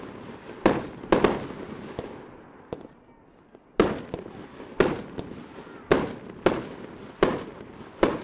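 Aerial firework shells bursting overhead: about ten sharp bangs, roughly one a second, each trailing off, with a lull of about a second and a half near the middle.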